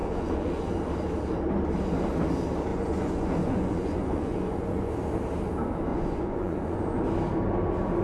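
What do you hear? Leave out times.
JR KiHa 75 series diesel railcar (KiHa 75-301) running along the line, heard from on board: a steady diesel drone over wheel-on-rail rumble, with occasional short clicks from the track.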